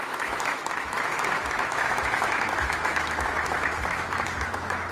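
Audience applause: many people clapping densely and steadily, easing off near the end.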